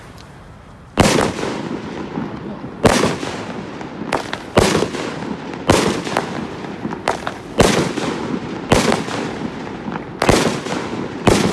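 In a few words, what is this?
firework cake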